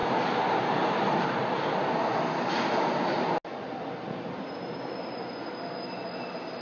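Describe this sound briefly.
Metro train pulling out of an underground station, its rumble and motor whine growing louder as it gathers speed. After a sudden cut, another metro train approaches on the far track with a faint high squeal.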